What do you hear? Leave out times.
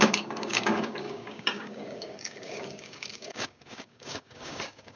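Metal chain and hook rattling as a deer hoist's hook is clipped onto the chain harness of a hanging unit heater.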